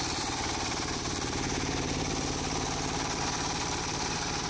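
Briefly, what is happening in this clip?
Concrete vibrator paver running steadily, its engine and vibrating screed giving a constant hum and buzz as it compacts and levels fresh concrete.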